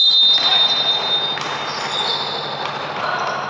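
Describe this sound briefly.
Referee's whistle.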